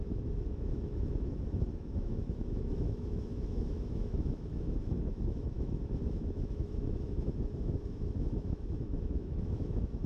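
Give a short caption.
Wind buffeting the microphone of a hood-mounted action camera on an Audi R8 at freeway speed, a steady rushing noise over the car's road and engine drone.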